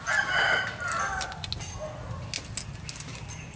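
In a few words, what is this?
rooster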